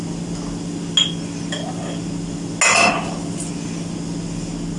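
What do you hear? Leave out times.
Metal spoon clinking against a stainless steel pot and a small glass jar as cooked strawberry jam is spooned into the jar.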